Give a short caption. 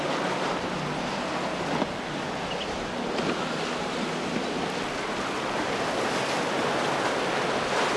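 Choppy inlet water and surf washing, with wind buffeting the microphone in gusts. Underneath runs the faint steady hum of a passing boat's outboard motor.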